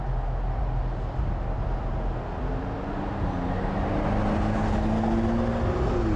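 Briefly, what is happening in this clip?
Road traffic: a steady low rumble.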